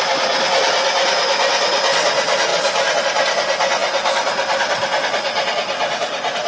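Sound decoder in an HO-scale model steam locomotive playing rapid exhaust chuffs, about five a second, through its small onboard speaker, fading as the train moves away, with model freight cars rolling along the track.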